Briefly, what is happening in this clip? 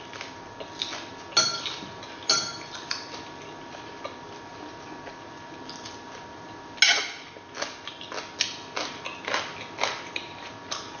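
Chopsticks and a metal spoon clicking against metal trays and dishes in sharp, irregular taps, with chewing between the taps.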